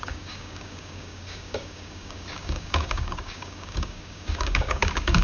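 Typing on a computer keyboard: a few scattered keystrokes, then quicker runs of typing in the second half, fastest near the end.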